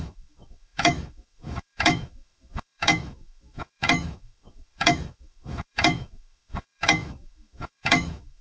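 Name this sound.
clock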